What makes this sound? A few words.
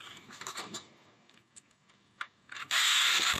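screwdriver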